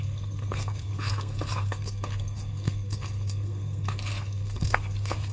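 A metal spoon scraping and clicking against a stainless steel bowl in irregular strokes while stirring thick chilli pickle paste with spice powder. A steady low hum runs underneath.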